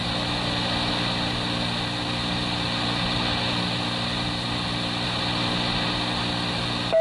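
Steady hiss and low hum of a 1983 police radio dispatch tape between transmissions, with a brief loud beep near the end.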